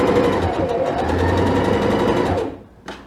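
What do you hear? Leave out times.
Bernette 05 Academy electric sewing machine stitching a seam through layered cotton quilt squares at a steady speed.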